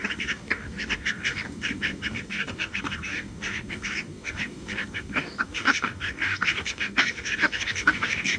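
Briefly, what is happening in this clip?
Mallard ducks calling in dense, quick runs of short quacks.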